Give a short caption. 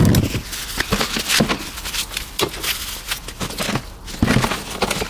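Irregular knocks, clatters and thumps of tools and plastic oil containers being handled and packed away.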